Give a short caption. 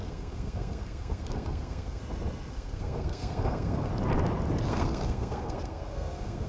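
Wind buffeting the microphone on open ice: a steady low rumble. Scattered light knocks and clicks come through it.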